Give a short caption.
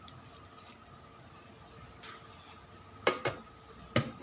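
Metal spoon scraping and clinking against a rice cooker's metal inner pot while stirring chicken pieces in curry sauce.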